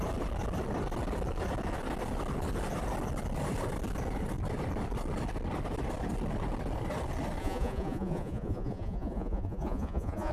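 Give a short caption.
Express train running at speed through a tunnel, heard from the coach doorway: a loud, steady rumble of wheels on rail and rushing air.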